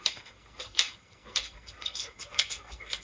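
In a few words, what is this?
rustling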